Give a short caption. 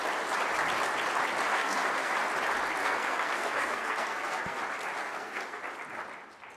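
Audience applauding.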